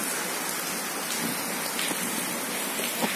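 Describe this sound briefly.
Rain falling steadily outside, a constant even hiss of rain on the ground.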